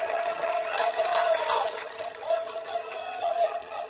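Footballers' voices shouting and calling to one another on the pitch, with a few sharp knocks between about one and two seconds in.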